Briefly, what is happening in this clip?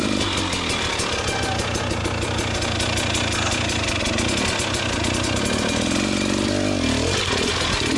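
KTM 300 XC's 300 cc two-stroke single-cylinder dirt bike engine running and being revved.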